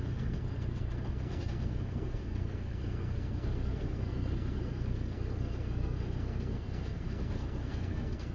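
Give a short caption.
ZiL-164 dump truck's six-cylinder petrol engine running while driving, heard from the doorless cab.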